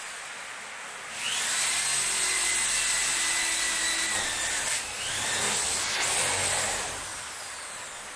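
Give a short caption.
Handheld corded power drill running at a gypsum ceiling, its motor whine rising as it speeds up and falling as it slows.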